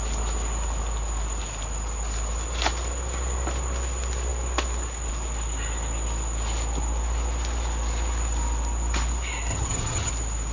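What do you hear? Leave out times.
Insects chirring in one steady, unbroken high-pitched tone, with a few scattered sharp clicks and knocks over it.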